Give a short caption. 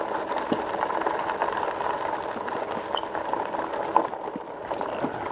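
RadRover electric fat-tyre bike riding over a gravel dirt road: tyres crunching on the gravel, with small rattles and clicks from the bike.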